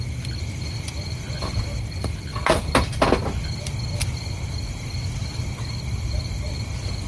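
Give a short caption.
Crickets chirping steadily, with a few sharp snaps of dry twigs being broken for kindling.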